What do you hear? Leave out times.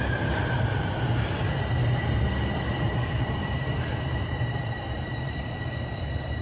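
TTC Line 1 subway train running, a steady low rumble with several high, steady whines over it.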